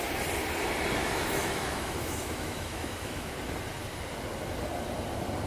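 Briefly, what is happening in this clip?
An EF81 electric locomotive and its train of E26-series sleeper coaches passing at speed.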